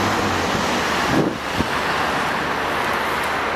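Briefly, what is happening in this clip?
Van Hool A330 hydrogen fuel-cell bus moving off and passing close by, with a low electric drive hum instead of a diesel engine note.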